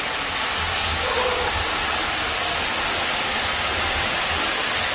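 Diced bottle gourd sizzling in hot oil in a steel kadai on a gas stove: a steady, even frying hiss.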